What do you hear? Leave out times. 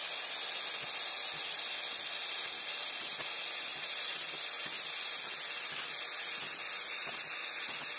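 Power tool fitted with an old tile cutting disc, grinding the teeth of a bandsaw blade to sharpen them. It makes a loud, steady hiss with many short, irregular knocks underneath.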